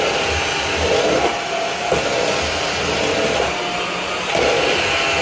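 PRETTYCARE 27 kPa cordless stick vacuum with a brushless motor, running steadily on its average power mode while its brush head cleans carpet. The sound swells briefly every second or two.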